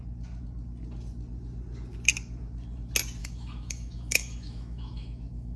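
Balisong (butterfly knife) being handled and closed, its metal handles and pivots giving a few sharp clicks, three of them louder.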